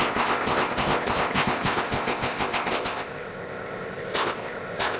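A tank rolling over and crushing a car: a fast, even run of sharp cracks and clanks, about six or seven a second, for some three seconds, then two single loud cracks near the end.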